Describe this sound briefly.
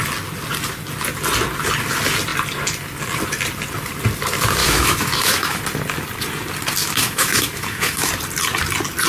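A Pembroke Welsh corgi biting into a whole head of raw cabbage, tearing leaves off and chewing them: irregular crunching and crinkling of the leaves.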